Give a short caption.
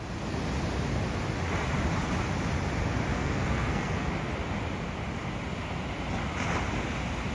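Ocean surf.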